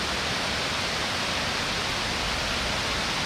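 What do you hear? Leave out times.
Steady rushing of a mountain stream, an even hiss that does not change.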